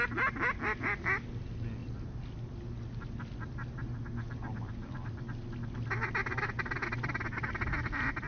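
Mallard-style quacking in fast runs of about six or seven quacks a second: a loud run at the start, fainter runs in the middle, and a long dense run about five and a half seconds in.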